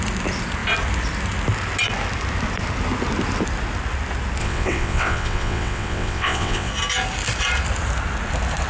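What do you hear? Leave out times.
Egg-battered toast sandwiches with cabbage sizzling on a hot steel flat-top griddle.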